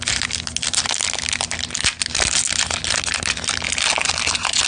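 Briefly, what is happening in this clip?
Foil wrapper of a trading card booster pack crinkling and tearing as it is ripped open by hand.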